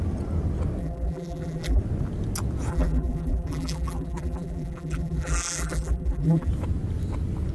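Close-miked eating of juicy orange segments: wet chewing, sucking and smacking clicks, with one loud sucking slurp about five and a half seconds in. A steady low rumble runs beneath.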